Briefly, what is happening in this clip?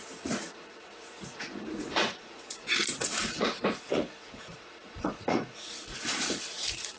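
Plastic wrapping on an Ultra Pro card-holder pack crinkling and tearing as it is opened. Scattered clicks and taps of handling come first.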